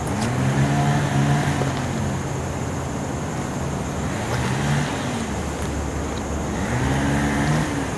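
An engine revving up and then dropping back, three times, over steady outdoor background noise.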